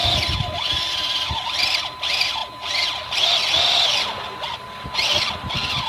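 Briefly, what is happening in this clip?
Electric drive motor and gearbox of an HG P402 RC scale truck whining steadily as it drives through snow.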